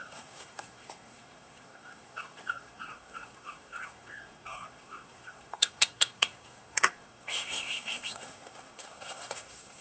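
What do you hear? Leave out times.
Five-week-old Chihuahua puppies play-fighting, giving short high-pitched squeaks and yips in quick runs.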